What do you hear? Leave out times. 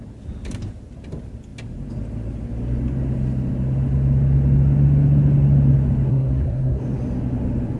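Car engine and tyre rumble heard from inside the cabin while driving.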